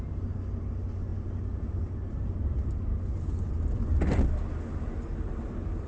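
Steady low drone of a car's engine and road noise heard from inside the cabin by a dashcam, as the car slides on a snowy road. About four seconds in comes a short, loud crunch as the car leaves the road into the snow.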